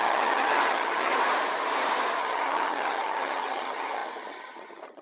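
High-speed electric passenger train passing at speed: a loud rushing noise of wheels on rail and air, fading away in the last couple of seconds and cutting off about five seconds in.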